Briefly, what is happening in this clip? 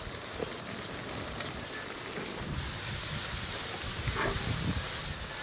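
Braised sea squirts and bean sprouts bubbling and sizzling in a cast-iron cauldron, with wind rumbling on the microphone.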